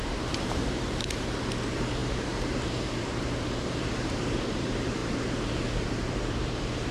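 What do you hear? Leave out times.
Steady rushing of churning tailwater below a hydroelectric dam's running generator.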